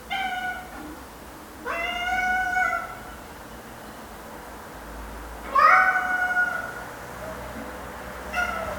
Pavia, Italy - Salem the Cat screams for food
Evening daily lament of the cat in the courtyard. Neigbors talk in the background.
20 October 2012, 20:00